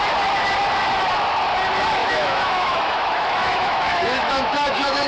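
A radio commentator shouting a goal announcement at full voice over stadium crowd noise, so loud the recording is overloaded. It starts with a long, high held shout, and rapid excited speech follows from about three and a half seconds in.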